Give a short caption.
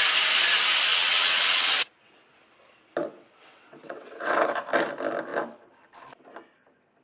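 Wood being worked: light tapping and scraping.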